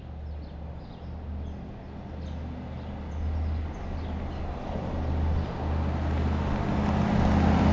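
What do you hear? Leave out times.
A 2019 Mercedes-AMG G 63's twin-turbo V8 running as the SUV approaches, growing steadily louder.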